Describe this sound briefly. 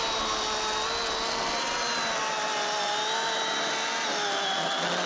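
Milwaukee M18 Fuel cordless electric chainsaw running at full speed and cutting through a fallen tree trunk: a steady high motor whine with chain noise.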